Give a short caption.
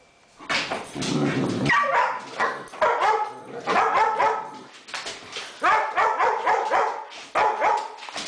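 Great Dane barking.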